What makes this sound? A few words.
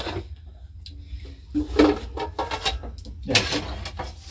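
pouring liquid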